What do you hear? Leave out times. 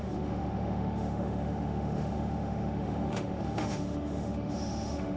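A compact tractor's diesel engine running steadily under load as it drives the hydraulics of a John Deere 270B backhoe, with the bucket digging out a tree stump.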